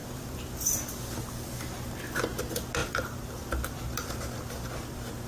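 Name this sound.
plastic model parts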